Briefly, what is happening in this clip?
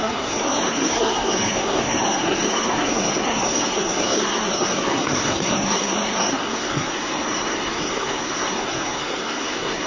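Steady rushing of running water, like a nearby stream.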